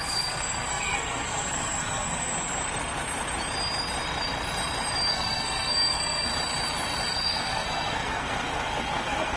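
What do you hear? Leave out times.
Fire trucks rolling slowly past in a parade line, their engines running under a steady, dense wash of noise.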